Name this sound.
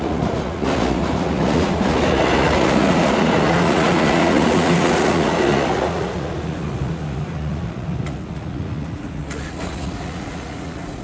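train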